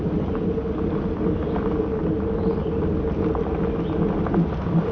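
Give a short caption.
Truck engine running steadily at low speed on a slow drive, with scattered light clicks from the tyres rolling over a gravel road.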